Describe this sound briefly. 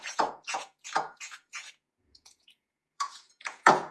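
Steel spoon stirring gram-flour batter in a stainless-steel bowl: irregular wet scraping and clinks of the spoon against the bowl as water is worked into the flour.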